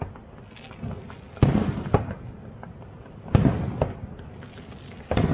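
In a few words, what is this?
fireworks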